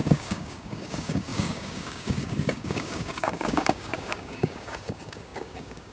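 Wires being fed under car carpet and plastic trim by hand: irregular rustling and scraping with light clicks and taps.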